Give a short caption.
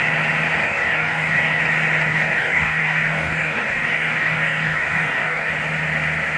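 Kubota DC60 rice combine harvesters running while cutting rice: a steady diesel engine drone with a strong high hum over it. The sound grows gradually fainter as the nearer machine moves away.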